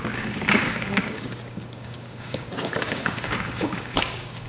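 Small dogs' claws clicking and pattering on a hardwood floor as they scamper and scuffle in play, in quick irregular taps, with a short scuffling rush about a second in.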